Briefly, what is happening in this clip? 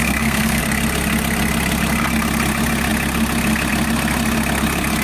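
VW T4's 2.4-litre AAB five-cylinder diesel engine idling steadily.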